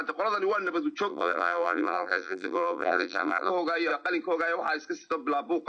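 A man talking without a break.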